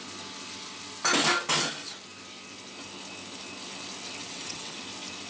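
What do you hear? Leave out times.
Tuna, peppers and onions sizzling steadily in a frying pan.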